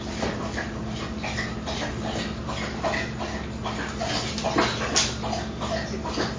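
A dog whining faintly several times in short whimpers.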